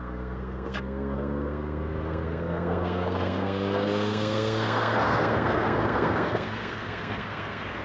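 Mazda MX-5 convertible's four-cylinder engine on the move, rising in pitch under acceleration for a few seconds, then easing back to a steady hum. Midway a loud rush of noise rises over it for about a second and a half, with a single click near the start.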